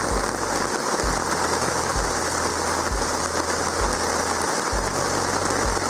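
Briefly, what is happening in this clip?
Heavy rain falling steadily on grass, trees and gravel: a dense, even hiss with no let-up.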